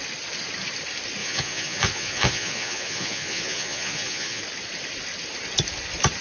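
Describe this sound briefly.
Claw hammer driving nails into bamboo poles.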